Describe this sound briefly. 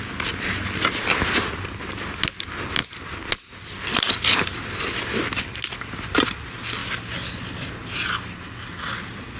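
Morakniv knife shaving thin curls off a small wooden stick held against a wooden stump, making a feather stick: a run of short scraping strokes.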